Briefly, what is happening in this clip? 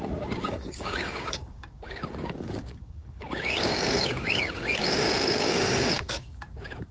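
Small electric motor and gearbox of a scale RC crawler whining, its pitch rising and falling as the throttle is worked, with the tyres churning through deep snow.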